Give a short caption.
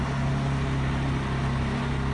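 CFMOTO CFORCE 600 ATV's single-cylinder, liquid-cooled four-valve engine running at low riding speed, its pitch rising and falling a little with the throttle.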